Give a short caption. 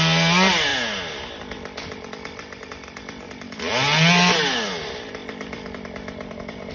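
Two-stroke chainsaw up in a cedar elm, idling with a steady ticking between about six throttle bursts.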